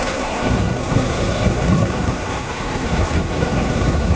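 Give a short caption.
Eurocopter EC135 helicopter lifting off and climbing away, its turbine whine and rotor noise running loud and steady.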